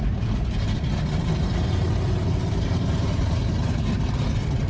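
A motor vehicle's engine running steadily with a low rumble.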